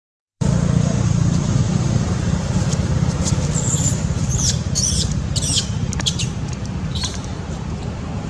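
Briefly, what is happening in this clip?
Baby long-tailed macaque giving short, high-pitched screams again and again as its mother rejects it during weaning, over a steady low rumble.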